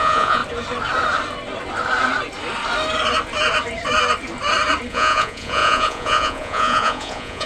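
A caged flock of white laying hens clucking. The calls come from many birds at once, and from about two and a half seconds in they settle into short calls repeated about twice a second.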